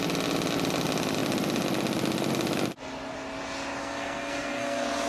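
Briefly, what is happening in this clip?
Large-scale model airplane engines running steadily.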